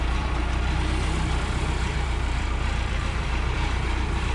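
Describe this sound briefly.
Case 580 Super L backhoe's diesel engine running steadily as the machine is driven.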